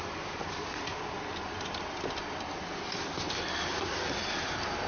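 Fingers tapping and rubbing on the hard plastic at the bottom of a car door panel: a few light, scattered clicks over a steady low background hum.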